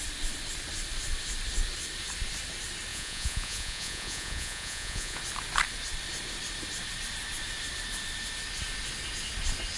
白玉瀑布, Jhiben - Cicadas sound
No water waterfall, Sound from pressure pipe